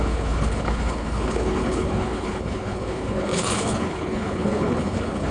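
Steady low rumble with a faint hum, and a brief rustle a little past halfway.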